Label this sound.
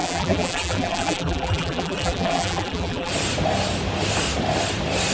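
air pump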